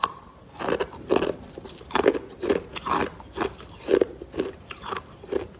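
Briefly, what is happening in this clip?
Clear ice pop crunched and chewed close to the mouth: quick runs of sharp, crisp cracks as the ice breaks between the teeth.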